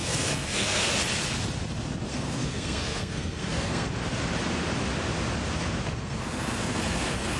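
Storm wind blowing on the microphone: a steady low rumble under a rushing hiss, the hiss strongest about half a second in before it eases.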